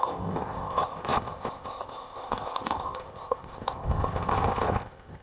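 Knobby mountain bike tyre rolling along narrow wooden planks and a log ride, a steady rumble with irregular sharp clicks and knocks, picked up close to the front wheel. It starts suddenly and cuts off about four and a half seconds in.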